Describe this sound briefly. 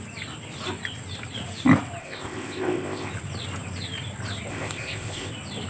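Ground corn feed being scooped by hand from a woven plastic sack and poured into a plastic bucket: the sack rustles and the meal pours softly.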